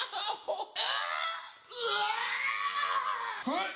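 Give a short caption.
A man crying out in pain and laughing as he rolls over Lego bricks, with long drawn-out wails.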